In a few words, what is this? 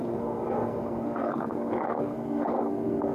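footsteps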